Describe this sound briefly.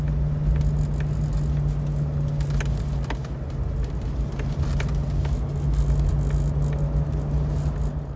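In-cabin sound of a 1997 Land Rover Discovery I driving at a steady cruise: an even engine drone with low road rumble and scattered light clicks and rattles.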